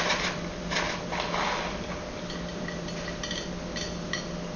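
A packet of toffee chips crinkling as it is shaken and spooned from, with light scattered ticks of the chips and spoon against a plate.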